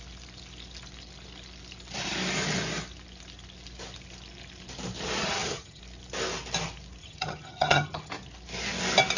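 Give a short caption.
Salmon fillets frying in butter in a skillet.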